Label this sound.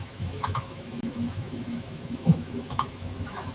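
computer click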